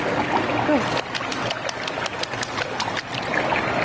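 Baby splashing and patting shallow pool water with its hands, a run of small quick splashes in the middle, over background voices in the pool.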